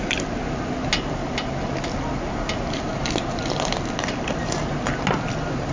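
Close-up eating sounds of crispy fried chicken being bitten and chewed and picked apart by hand: scattered small crackles and wet clicks, with one sharper click a little past four and a half seconds in.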